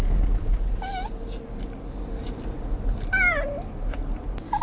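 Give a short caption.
Italian greyhound whining and crying.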